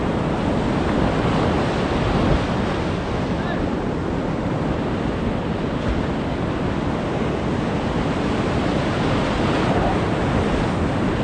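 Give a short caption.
Whitewater rapids rushing loudly and steadily around a kayak, close to the microphone, with spray and wind buffeting it.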